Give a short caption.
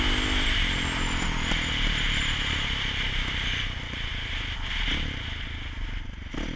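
KTM 525 EXC's single-cylinder four-stroke engine running under way, its pitch rising and falling with the throttle.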